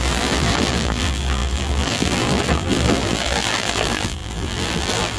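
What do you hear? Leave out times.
Rustling and crinkling of a bivy bag and sleeping bag as a person shifts around, settles in and pulls the bag up over himself.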